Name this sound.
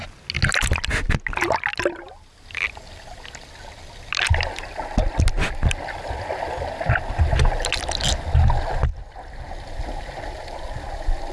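water splashing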